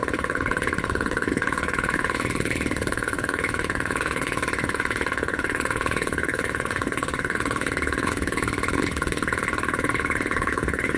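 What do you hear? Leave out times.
A man blowing a continuous raspberry with his tongue between his lips, making a sustained motorboat or fart noise with his mouth. It holds steady.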